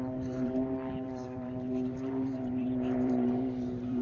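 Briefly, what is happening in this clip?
Single-engine aerobatic airplane's piston engine and propeller droning steadily.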